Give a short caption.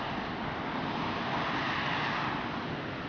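AV-8B Harrier II's Rolls-Royce Pegasus vectored-thrust turbofan holding the jet in a hover.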